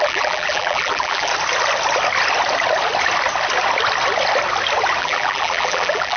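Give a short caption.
Shallow stream flowing and trickling over rocks, a steady rushing sound.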